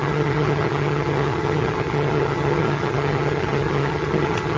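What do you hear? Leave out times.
Steady low machine hum, even throughout, with a couple of faint ticks.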